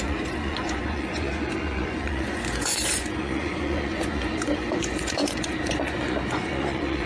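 Cooked lobster shell being cracked and pulled apart by hand: sharp clicks and snaps, with one loud crack about two and a half seconds in and a run of clicks a couple of seconds later.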